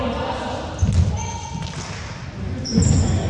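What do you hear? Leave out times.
Several players calling and shouting to each other in a large, echoing sports hall.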